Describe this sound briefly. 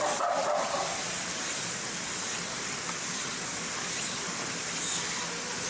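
Outdoor ambience: a steady low hum.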